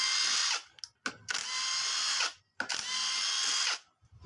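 Cordless impact driver running in three bursts of about a second each, with short blips between them, as it unscrews the four clutch pressure-plate bolts of a Yamaha Sniper 150. A sharp click near the end.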